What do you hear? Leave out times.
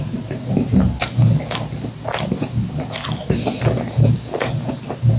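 Close-miked chewing of spicy noodles and boiled egg.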